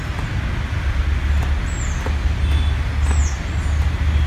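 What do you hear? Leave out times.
Outdoor background noise: a steady low rumble with a few short, faint high chirps.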